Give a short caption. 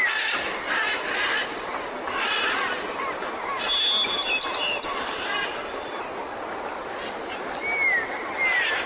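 A mix of wild birds calling and singing: repeated short downslurred whistles, chirps and a run of quick notes.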